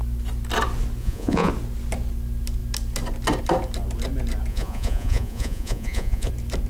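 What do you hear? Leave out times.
Scattered small clicks and taps of a screwdriver and hardware at the scooter battery's ground terminal as the wire is fastened.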